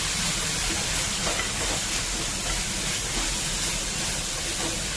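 Chopped onion, tomato and spices frying in oil in a non-stick pan, sizzling steadily while a spoon stirs the mixture.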